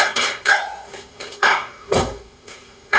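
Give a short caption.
Sparse, irregular percussion: about ten sharp strikes with silences between them. Several leave a brief metallic ring, consistent with a small hand-held cymbal being struck.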